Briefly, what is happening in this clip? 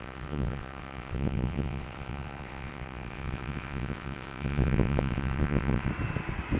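Four Pratt & Whitney F117 turbofans of a C-17 Globemaster III running at taxi power: a low rumble that swells and fades under a steady engine whine.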